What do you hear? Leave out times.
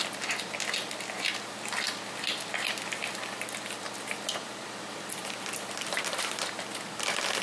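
A Siamese cat chewing a meadow vole.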